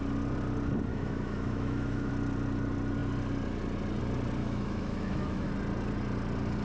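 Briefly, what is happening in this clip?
ATV (quad bike) engine running under way, its note shifting up and down a few times as the throttle changes.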